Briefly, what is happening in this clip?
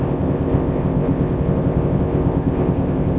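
Steady cabin noise of an Airbus A321 descending to land: the jet engines and rushing airflow heard through the fuselage as an even, deep rumble with a faint steady hum.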